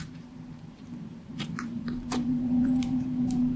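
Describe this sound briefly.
Fluffy slime being kneaded into kinetic sand: a run of small crackles, clicks and squishes as the sandy slime is pressed and pulled. A low hum sits under the first two-thirds and cuts off suddenly.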